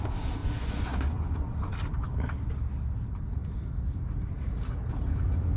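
Small clicks, scrapes and rustling of hands working a plastic drain hose onto an EZ Drain oil drain valve under a pickup, over a steady low rumble.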